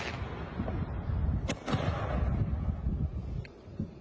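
A 16-shot cake of 4-inch display shells firing: a noisy hiss at the start, one sharp bang about one and a half seconds in, and a low rumble under it all.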